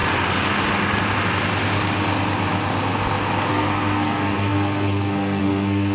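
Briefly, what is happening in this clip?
Road vehicle noise: a steady low engine hum.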